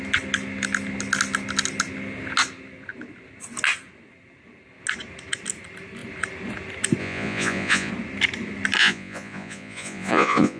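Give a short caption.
Irregular clicks and taps of a small screwdriver working on an airsoft pistol's frame, with its small plastic and metal parts being handled.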